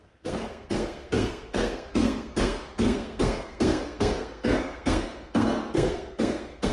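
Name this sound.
workout thuds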